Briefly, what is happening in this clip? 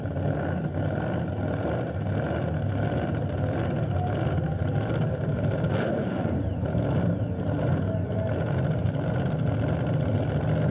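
Engines of two 10.5 Outlaw drag-race vehicles, a red pickup and a silver car, running loud and steady at low speed as they pull up to the starting line and stage.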